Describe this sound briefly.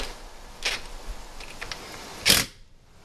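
Irregular clicks and light clinks of hand tools and metal parts being handled in an engine bay.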